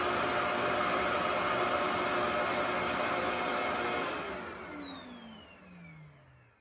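RevAir reverse-air hair dryer running, a steady rush of suction airflow with a motor hum. About four and a half seconds in it is switched off and the motor whine falls in pitch as it spins down to quiet.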